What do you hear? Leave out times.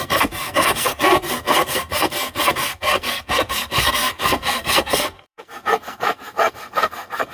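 Wooden frame saw cutting along the length of a wooden plank in steady back-and-forth strokes, in several runs with short pauses.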